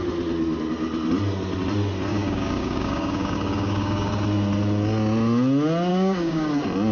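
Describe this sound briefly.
85 cc two-stroke single-cylinder engine of a street-converted Simson cross moped under way.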